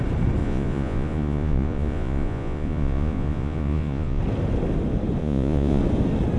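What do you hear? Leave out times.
Airflow of a paraglider in flight buffeting the camera's microphone: loud, uneven low wind noise that keeps swelling and easing.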